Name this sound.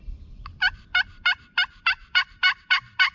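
turkey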